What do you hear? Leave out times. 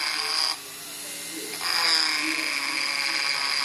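Small handheld rotary tool spinning a sanding drum against the inside of a charcoal iron's wooden handle, a steady high whine.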